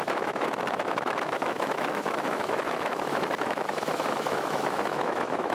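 Dune buggy engine running steadily as it drives over the sand, with wind buffeting the microphone.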